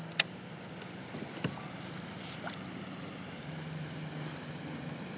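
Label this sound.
boat motor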